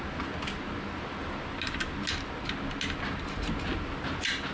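Light clicks and taps as a Bostitch pneumatic nail gun is set against a wooden board, then near the end sharp, loud shots of the nail gun driving nails into the wood.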